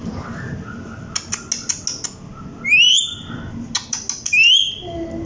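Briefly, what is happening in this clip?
Rose-ringed parakeet giving short rising whistles, about four of them.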